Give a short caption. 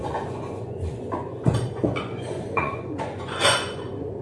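Kitchen clatter: pots, pans and utensils knocking and clinking at irregular intervals.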